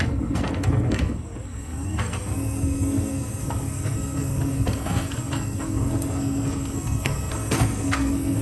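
Genie 6170 wall-mounted jackshaft garage door opener running as it closes a sectional garage door, with the door's rollers clicking in the steel tracks. A dense low rattle at first, then a steady motor hum sets in about two seconds in and holds.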